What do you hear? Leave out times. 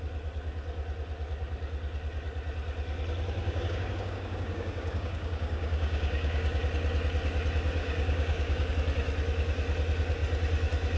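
Reading and Northern diesel locomotive approaching with a low, steady engine rumble that grows louder as it nears.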